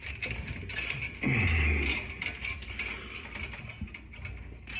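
Small irregular clicks and taps of hand tools and wire being worked at an electrical box. A short low voice-like sound falls in pitch about one and a half seconds in.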